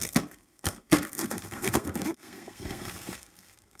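Packing tape on a cardboard box being slit with a knife and torn open, with sharp cracks and then a longer stretch of crackling and tearing as the tape and flaps are pulled apart. Near the end a plastic bag inside rustles faintly.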